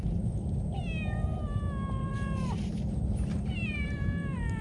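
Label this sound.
cat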